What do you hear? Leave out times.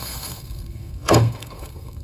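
Dry pine knot being bashed against a tree stump to break it open: a series of sharp wooden knocks.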